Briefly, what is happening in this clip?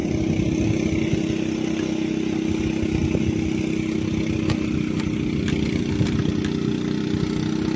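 A small engine running steadily.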